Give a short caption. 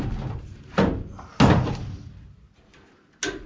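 Sheet-metal clunks, knocks and scraping as a gas furnace's heat exchanger is worked loose and slid out of its steel cabinet along its rails.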